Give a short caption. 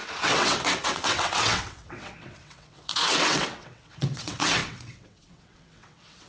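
Glued vinyl roof covering and its foam backing being ripped off a car's metal roof in four tearing pulls.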